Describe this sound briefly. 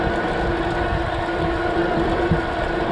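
Low wind and road rumble with occasional brief thumps, under a steady drone of several fixed pitches.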